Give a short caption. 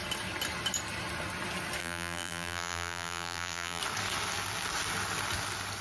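Sliced pork and onions sizzling in a frying pan over a gas flame.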